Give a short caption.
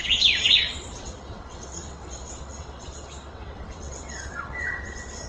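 Birds chirping and calling.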